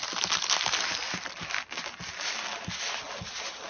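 Crinkling and rustling of the clear plastic film on a diamond painting canvas as it is handled and moved, a steady run of quick crackles.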